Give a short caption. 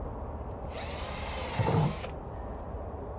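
Cordless drill boring drainage holes through the bottom of a plastic tub.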